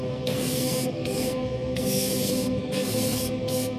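An airbrush spraying paint onto a small camera part in short hissing bursts, cutting off and starting again several times, over a steady hum.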